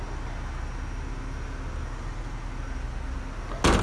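A steady low rumble, then a single loud slam near the end as the 2003 Hyundai Santa Fe's tailgate is shut.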